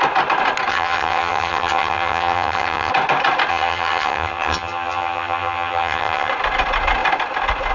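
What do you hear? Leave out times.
Wood lathe running with a steady motor whine while a carbide turning tool cuts a spinning wooden spindle. The cutting is a rough, rapid scraping chatter that swells and eases as the tool is worked along.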